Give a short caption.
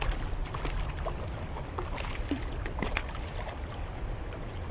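Hooked fish splashing at the surface in a few sharp bursts as it is drawn into a landing net, over the steady rush of the river.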